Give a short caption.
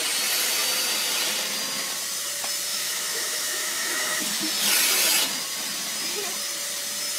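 Vacuum cleaner switched on.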